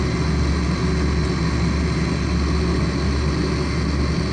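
Steady low mechanical hum with no distinct events.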